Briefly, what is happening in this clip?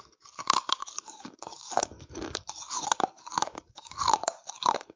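Close-miked chewing: a hard, brittle piece is bitten off and crunched between the teeth again and again, with sharp, irregular crunches all through, right at a clip-on microphone held at the mouth.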